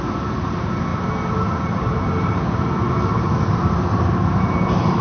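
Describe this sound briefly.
Automatic tunnel car wash running: a steady mix of machinery hum, water spray and hanging cloth strips swishing over a car, with a few faint steady tones in it.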